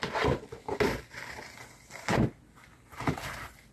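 A plastic Cricut cutting mat being flexed and bent away from cut felt: a few sharp clicks with soft rustling between them.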